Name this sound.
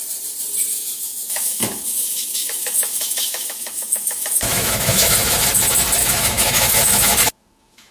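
range hood filter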